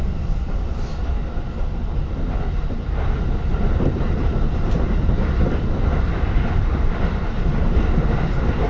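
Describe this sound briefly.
Running noise of a JR Joban Line commuter train heard from inside the carriage: a steady low rumble with occasional clacks of the wheels.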